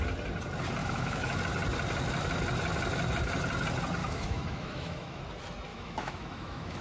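2018 Nissan Titan's V8 idling warm with a rhythmic knocking, heard with the climate control on. The owner suspects the A/C compressor clutch, a fan clutch or an accessory pulley rather than true engine knock. The sound gets quieter about four and a half seconds in, and a single sharp click comes near the end.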